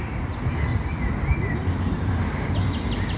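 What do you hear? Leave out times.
Songbirds chirping in the trees.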